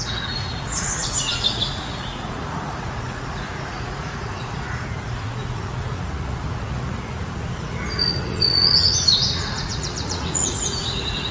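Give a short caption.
Birds chirping and calling over outdoor ambience.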